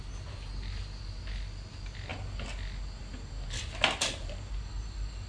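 Insects chirring steadily in a high, even tone, with a few short clicks or knocks, the loudest about four seconds in.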